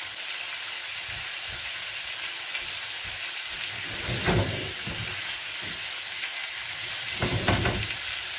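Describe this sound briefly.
Chicken pieces with onion and tomato sizzling in a frying pan, a steady hiss.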